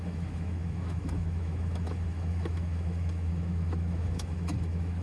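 Motorboat engine running with a steady low hum, with a few light clicks over it.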